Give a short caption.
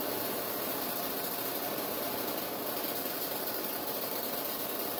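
A power tool running in long bursts.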